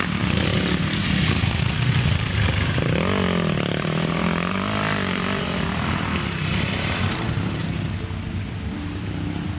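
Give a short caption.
Off-road dirt bike engines revving as two motorcycles ride across a sandy clearing.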